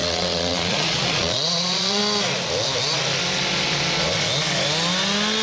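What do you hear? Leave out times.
Two-stroke chainsaw running at high revs while carving into wood. Its engine note dips and recovers again and again as the chain bites into the wood and is eased off.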